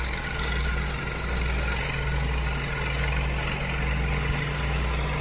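Farm tractor engine running steadily, an even drone with no change in speed.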